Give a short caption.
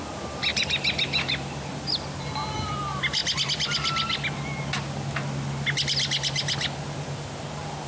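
Farmyard ambience: birds calling and chirping in repeated short bursts.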